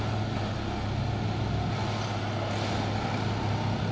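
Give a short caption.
Plasser Duomatic ballast tamping machine running at close range: a loud, steady engine drone with a low hum.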